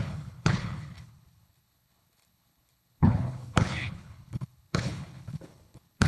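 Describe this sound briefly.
A 94Fifty smart-sensor basketball bouncing on a gym floor, about ten single bounces, mostly in pairs, each echoing around the gymnasium.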